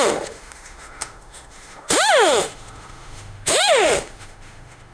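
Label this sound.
impact wrench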